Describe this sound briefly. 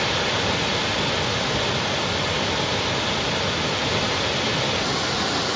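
Water rushing steadily through the open spillway gates of a dam in flood release.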